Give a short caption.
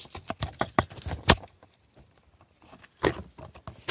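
Dry leaf litter, pine needles and twigs rustling and crackling close to the microphone in irregular bursts with short quiet gaps, as someone moves through forest-floor undergrowth.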